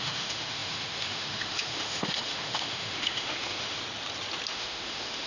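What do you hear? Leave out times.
Hands pulling apart whole roasted masala chickens on a banana leaf: scattered small wet clicks and crackles of tearing meat over a steady background hiss.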